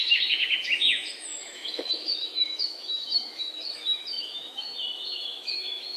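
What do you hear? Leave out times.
Birds calling.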